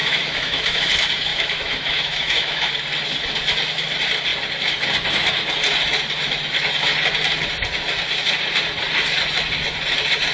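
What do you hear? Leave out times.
Railway track maintenance machines working the ballast: their diesel engines run steadily as a low drone, with a continuous hiss over it.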